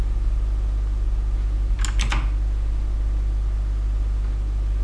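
Steady low electrical hum, with a quick cluster of three or four sharp clicks about two seconds in.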